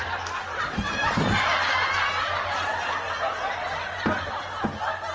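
Engine oil gushing out of the open drain-plug hole into a plastic drain container held up against the sump, a steady splashing pour with a few dull knocks, the loudest about a second in.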